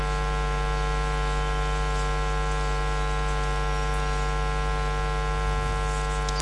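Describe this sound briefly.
Steady electrical mains hum: a constant low buzz with a stack of steady overtones.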